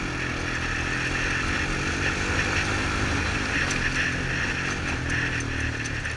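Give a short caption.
Honda Recon 250 ATV's single-cylinder four-stroke engine pulling away and running steadily under load along a dirt trail.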